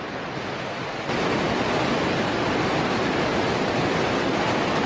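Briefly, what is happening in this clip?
Steady, even rushing noise, the kind made by running water.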